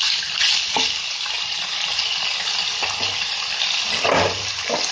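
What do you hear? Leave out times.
Raw chicken pieces, onions and carrots sizzling in hot oil in a frying pan, with a steady hiss.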